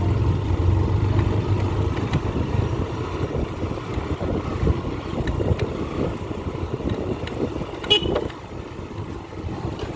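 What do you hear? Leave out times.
Road traffic.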